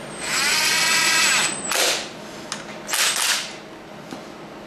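Electric driver running an ARP connecting-rod cap bolt down for about a second and a half, its motor pitch dropping as the bolt snugs up and seats the rod cap. This is followed by a sharp burst about two seconds in and two more short sharp bursts a second later.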